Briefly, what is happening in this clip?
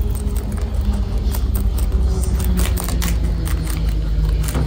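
Two baby rabbits chewing cabbage leaves: a fast, faint, continuous crunching and tearing of crisp leaf.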